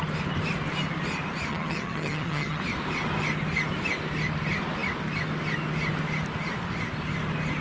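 Ryobi Maturity 3000 spinning reel being cranked to retrieve a lure: a low steady whir that stops briefly a few times between turns, with a rapid ticking about four times a second.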